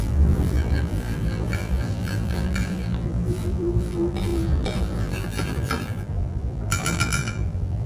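Wire whisk stirring dry flour mix in a glass baking dish, its wires scraping and ticking against the glass, with a quick run of sharper clinks near the end.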